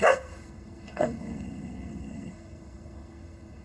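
Pit bull barking once, sharp and loud, then about a second later giving a softer second bark that trails off over about a second.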